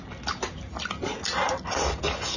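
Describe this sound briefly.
Slurping noodles and broth: several short slurps.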